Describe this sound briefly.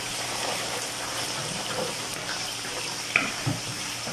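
Chicken pieces sizzling steadily in a frying pan with sautéed onion and garlic, with a wooden spoon clicking and knocking against the pan now and then.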